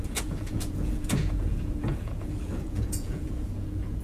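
Passenger train running, heard from inside the carriage: a steady low rumble with a faint hum, broken by a few sharp clicks and knocks.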